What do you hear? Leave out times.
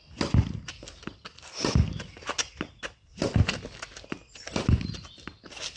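Tennis ball rallied alone against an upright mattress used as a rebound wall.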